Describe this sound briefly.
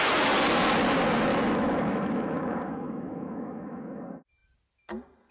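Cesaroni O3400 98 mm solid-fuel rocket motor firing at liftoff.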